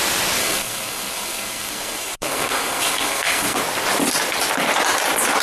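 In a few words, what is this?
hiss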